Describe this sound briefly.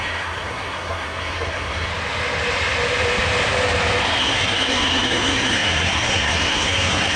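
An SBB Re 460 electric locomotive hauling passenger coaches passes at speed.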